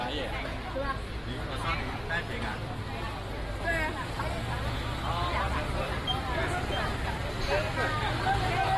Walking in the traditional market, Traffic sound, Road construction sound
Hsinchu County, Taiwan, August 2017